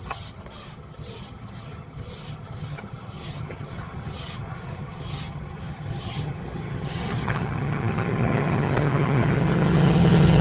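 A carbon fishing pole being shipped back, its sections rubbing and sliding over a pole roller in repeated strokes. Over the last few seconds a loud low drone swells up and becomes the loudest sound.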